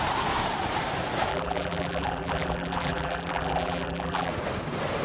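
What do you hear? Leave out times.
Blizzard wind blowing: a steady rushing roar.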